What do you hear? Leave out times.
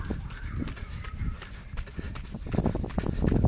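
A person's running footsteps on asphalt, a rhythm of thuds picked up by a hand-held phone's microphone along with handling noise.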